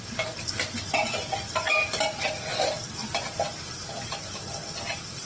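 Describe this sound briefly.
A spoon stirring and scraping in a bowl.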